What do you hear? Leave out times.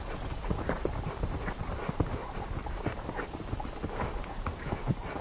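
Horses' hooves clip-clopping on a dirt trail at a walk: many short, irregular knocks over a low rumble.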